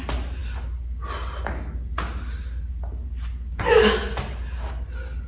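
A woman breathing hard into a close microphone during squat thrusts: repeated sharp breaths and huffing exhales, with a louder gasp about four seconds in. Light taps of hands and feet landing on the rubber floor come between them, over a steady low hum.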